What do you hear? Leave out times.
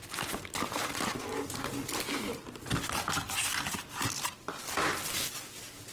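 Foil wrappers of Topps Star Wars trading-card packs crinkling and tearing as they are ripped open by hand, in irregular crackly bursts, one pack after another.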